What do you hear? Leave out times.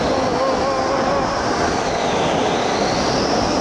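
Snow tube sliding fast down a packed-snow tubing lane: a loud, steady rushing of the tube scraping over snow and wind buffeting the microphone.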